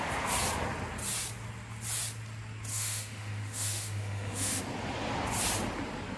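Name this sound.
broom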